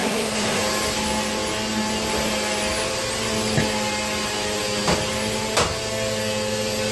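Glass pot lid clinking three times in quick succession as it is set down on the stovetop, the last clink the loudest, over a steady whirring hum.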